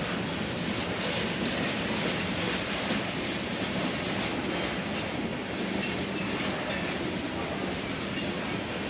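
Freight train rolling past, a steady rumble with the wheels clicking irregularly over rail joints.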